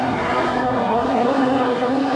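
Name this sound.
race car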